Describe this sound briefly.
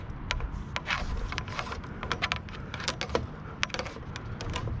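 Irregular sharp clicks and light taps from a fiber optic drop cable and its clamp hardware being handled, as the snagged cable is worked free.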